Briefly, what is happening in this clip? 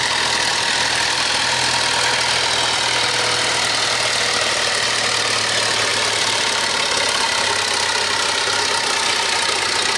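Classic pulling tractor's engine running steadily under heavy load as it drags a weighted pulling sled down the track.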